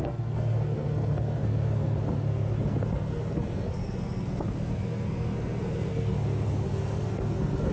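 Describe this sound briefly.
Off-road buggy's engine running steadily while driving, heard from the open cab with wind on the microphone.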